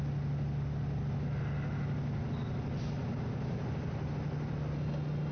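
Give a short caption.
Onboard running sound of a KiHa 75 diesel railcar: its Cummins diesel engine drones steadily along with the hum of the running gear.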